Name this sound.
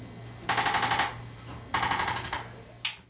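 adjusting instrument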